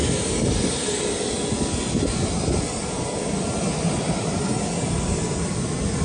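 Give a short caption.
Outdoor airfield noise: wind buffeting the microphone in irregular low gusts over a steady distant aircraft engine drone with a faint high whine. The parked helicopter itself is not running.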